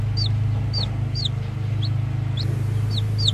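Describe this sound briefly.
Chicks peeping: many short, high, falling peeps in quick succession, with a steady low hum underneath.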